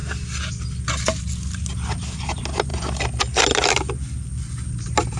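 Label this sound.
handling noise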